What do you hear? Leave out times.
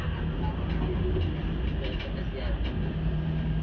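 Tram running noise heard from inside the car: a steady rumble with rattles and a low hum, with indistinct voices throughout.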